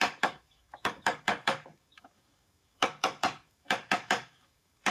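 Wooden stick knocking the lid down onto a small metal can of wood stain, seating it shut: several short runs of three or four sharp knocks, about five a second, with brief pauses between runs.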